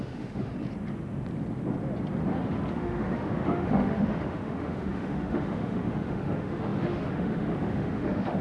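Steady outdoor city ambience: a low traffic rumble with general street hubbub and a few faint distant voices.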